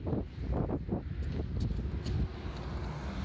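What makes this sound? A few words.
footsteps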